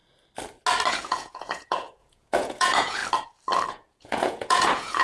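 Wrapped sweets clattering against bowls in about six short bursts, as handfuls are scooped from one bowl and tossed up into another.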